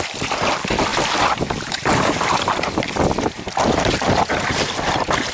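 Canoe paddling on a river: uneven splashes of paddle strokes and water washing along the hull, with wind buffeting the microphone.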